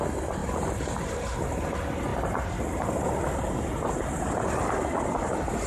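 Bajaj Discover 150F motorcycle's single-cylinder engine running steadily while under way, with wind buffeting the phone's microphone.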